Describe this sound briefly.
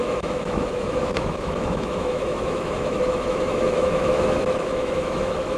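Steady road noise of a bicycle being ridden along a wet highway: a constant hum from the tyres on the asphalt over a hiss of spray and wind.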